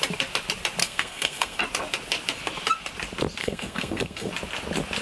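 Footsteps climbing the stairs and walking across a railway station footbridge, a quick run of sharp steps and clicks.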